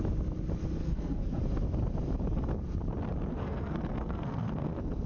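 Wind buffeting the microphone: a loud, steady low rumble with irregular gusty crackle.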